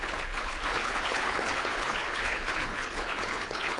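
Audience applauding: many people clapping steadily, as one even wash of claps.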